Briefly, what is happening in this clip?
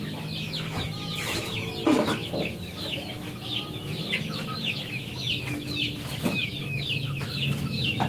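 Chickens clucking and chirping without a break, with a few sharp knocks.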